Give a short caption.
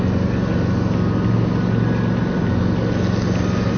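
John Deere S120 riding lawn mower running steadily while mowing, its engine a continuous loud drone.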